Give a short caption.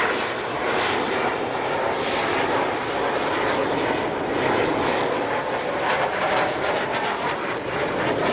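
Jet noise from a pair of T-50 Golden Eagle jets, each with a single turbofan engine, flying past.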